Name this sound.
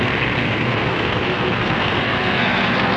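airplane engine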